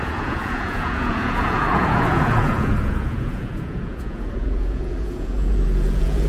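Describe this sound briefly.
Cars passing one after another on a wet road, their tyres hissing on the wet asphalt over a low engine rumble.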